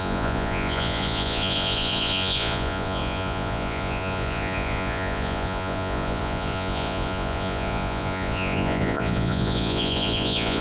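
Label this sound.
birds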